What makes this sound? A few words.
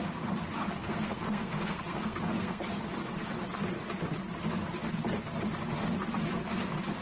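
jar shaking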